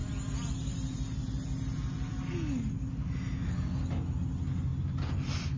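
DJI Mavic Pro quadcopter's propellers buzzing with a steady hum as it is launched from the hand and lifts off, its pitch dipping briefly about two seconds in, over a low steady rumble.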